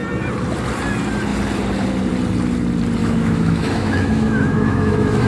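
Motorboat engine running, a steady drone that grows gradually louder as it draws nearer.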